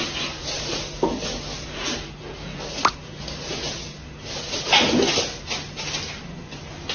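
A cat shuffling and pawing through spilled dry rice on a wooden floor, making light rustling and scattering, with one sharp click about three seconds in.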